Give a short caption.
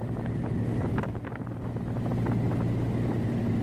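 Hurricane Harvey's wind gusting hard and buffeting the microphone in irregular blasts, over a steady low drone.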